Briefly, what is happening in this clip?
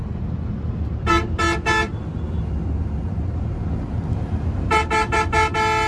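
A Volvo multi-axle coach's horn sounds in short toots over the engine and road noise in the driver's cab.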